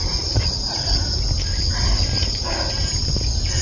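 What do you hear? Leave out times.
Steady insect chorus, a continuous high-pitched shrill holding two unchanging pitches. Underneath runs a low rumble with occasional soft knocks.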